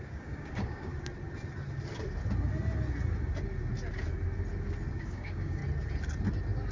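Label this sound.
bus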